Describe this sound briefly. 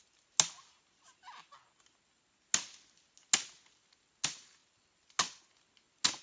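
A machete chopping into the fibrous base of a palm clump.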